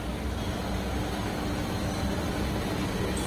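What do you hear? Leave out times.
Steady rumble and hiss of samosas deep-frying in oil in an iron kadai over a gas burner.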